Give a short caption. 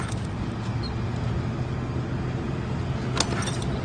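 Steady low hum of vehicle traffic.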